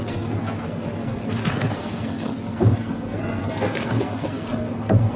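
Sounds of riding in a river boat: a steady low hum with short knocks every second or so, and voices murmuring in the background.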